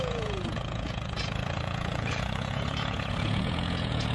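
A motor running steadily with a low rumble.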